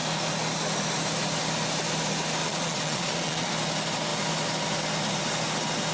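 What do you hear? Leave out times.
Steady drone of the HK 36 TTC Super Dimona motorglider's turbocharged Rotax 914 engine and propeller, heard from inside the cockpit. It is a constant low hum over a rush of airflow noise.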